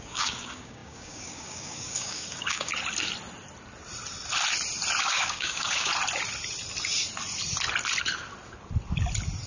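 Rubber boots wading through shallow pond water, sloshing and splashing with each step in an uneven run of swishes.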